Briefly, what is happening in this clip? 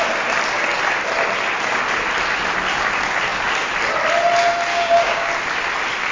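Audience applauding steadily.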